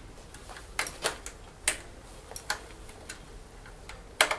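Small metallic clicks and taps as a bicycle's rear rim brake is hooked back together by hand: a scattering of sharp clicks, the loudest near the end with a brief ring.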